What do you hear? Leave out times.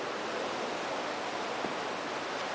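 Steady, even rushing noise with a faint click or two.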